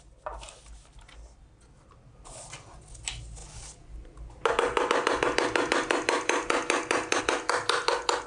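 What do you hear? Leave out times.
Plastic parts of a copier's waste-toner unit being handled, with scattered clicks and knocks.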